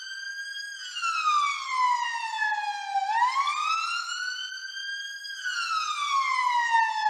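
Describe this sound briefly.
London police car siren sounding a slow wail.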